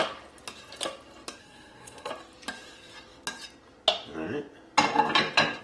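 Spatula scraping beef cubes off a plate into the Instant Pot's stainless steel inner pot: a string of irregular knocks and scrapes as the utensil strikes the plate and pot rim.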